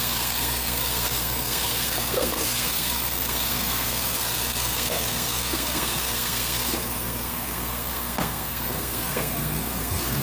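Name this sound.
water tap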